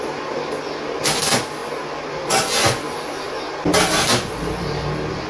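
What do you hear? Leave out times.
Stick welder striking short tack welds on thin steel sheet.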